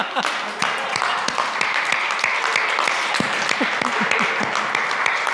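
Audience applauding, with sharp single claps from someone close by standing out above the crowd's clapping. A laugh trails off in the first moment.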